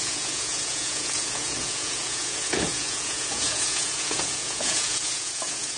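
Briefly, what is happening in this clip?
Wild mushrooms frying in a pan.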